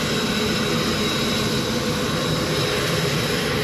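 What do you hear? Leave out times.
Saab 340 turboprop's General Electric CT7 turbine engines running steadily, a continuous high turbine whine over a low engine drone.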